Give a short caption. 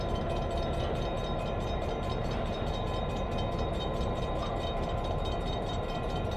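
EMD GP9 diesel-electric locomotive, its 16-cylinder two-stroke 567 engine running steadily while switching freight cars: a low drone with a steady whine on top.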